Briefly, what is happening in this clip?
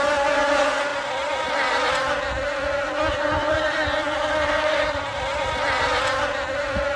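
A steady, high-pitched buzzing drone that wavers slightly in loudness but holds one pitch.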